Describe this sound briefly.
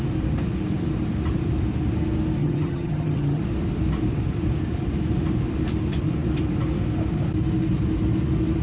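Airliner cabin noise on the ground: the steady low rumble and hum of an Airbus A330's engines and air systems heard from inside the cabin.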